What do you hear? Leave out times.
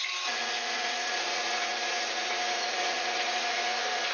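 Contact-miked styrofoam sound sculpture being scraped and rubbed, amplified into dense scratchy noise over several steady held drone tones from a live loop.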